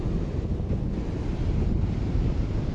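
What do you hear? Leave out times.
Strong wind buffeting the phone's microphone: a loud, fluttering low rumble with rushing noise over it, with no other distinct sounds.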